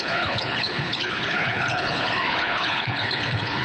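Basketball being dribbled on a hardwood court, with scattered short squeaks of sneakers on the floor over a steady arena crowd murmur.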